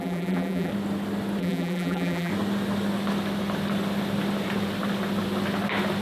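Batter-coated bread slices deep-frying in hot oil: a steady sizzle with small scattered crackles over a low steady hum. A sharp click about five and a half seconds in.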